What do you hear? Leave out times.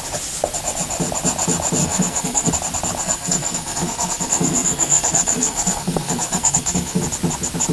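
Pencil rubbing and scratching on paper in a steady run of quick, dense strokes.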